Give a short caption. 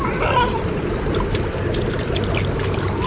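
Steady low rumble of wind buffeting the camera microphone.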